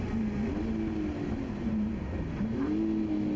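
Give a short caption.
Nissan Skyline R32 GT-R's twin-turbo straight-six driven hard on a race circuit, heard from inside the cabin. The engine note climbs and holds high, with several quick drops and recoveries as the driver shifts and lifts, over steady road and wind noise.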